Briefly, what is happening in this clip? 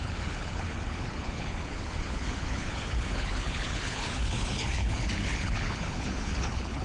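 City street traffic on wet roads: a steady hiss and rumble of passing cars and trucks.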